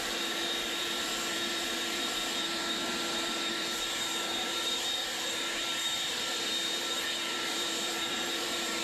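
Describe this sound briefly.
Leaf blower running steadily at one constant speed, a rush of air with a high, unchanging whine, blowing grass clippings off the sidewalk and curb.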